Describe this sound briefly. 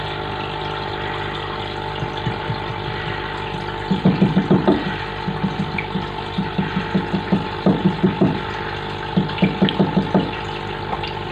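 Aquarium filter pump running steadily with water trickling, a constant hum of several tones.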